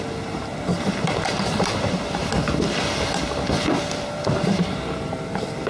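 A string of irregular sharp clicks and light taps, about a dozen, starting about a second in, with the loudest few in the first half, over a faint steady hum.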